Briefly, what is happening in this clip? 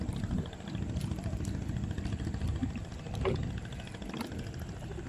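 Water sloshing and splashing around a man wading waist-deep as he handles a ring-net trap, over a steady low rumble.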